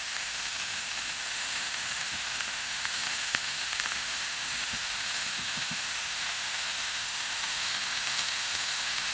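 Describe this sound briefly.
Pork ribs sizzling on a hot stone slab over a wood fire: a steady frying hiss.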